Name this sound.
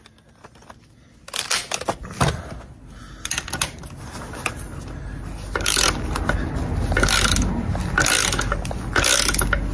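impact wrench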